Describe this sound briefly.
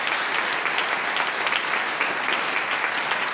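Congregation applauding, a steady spread of many hands clapping.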